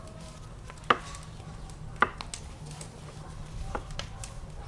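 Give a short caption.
Kitchen knife slicing tomatoes on a wooden cutting board, the blade knocking sharply and irregularly against the board, over a steady low hum.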